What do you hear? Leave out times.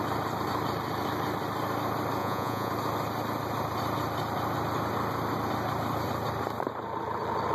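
Farmall Cub's four-cylinder flathead engine running steadily shortly after a cold start.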